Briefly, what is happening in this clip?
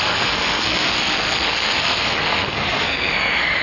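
Electric motor and pusher propeller of a Multiplex EasyStar RC glider whining steadily, with wind rushing over the plane.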